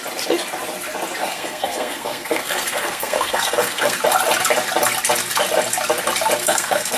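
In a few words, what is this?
water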